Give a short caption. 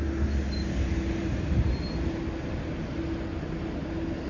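Road traffic at a street intersection.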